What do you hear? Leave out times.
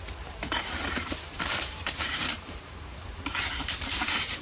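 A hand digging tool chopping into and scraping dry, dusty soil, breaking up hard ground.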